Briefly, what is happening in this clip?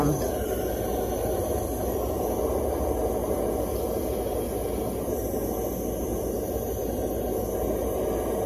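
Jeweller's soldering torch flame giving a steady rush of noise as the solder is melted.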